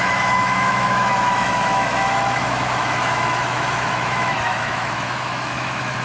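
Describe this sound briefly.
Farm tractor's diesel engine running steadily while its front-loader grab handles the felled trees.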